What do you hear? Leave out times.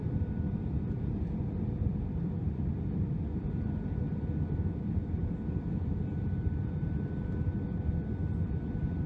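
Airbus A320 cabin noise during the descent to land: a steady low roar of engines and rushing air, with a faint high whine that comes and goes.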